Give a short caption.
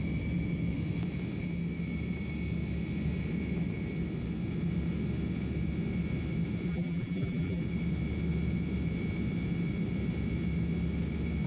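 Cabin noise of a Tupolev Tu-154M climbing out after takeoff: the steady rumble of its three tail-mounted Soloviev D-30KU-154 turbofans.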